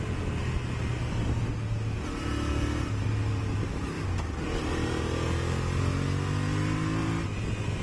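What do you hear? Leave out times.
Yamaha motorcycle's engine heard from the rider's seat while riding on the open road, its pitch rising and falling repeatedly with the throttle and gears, over steady wind rush on the microphone.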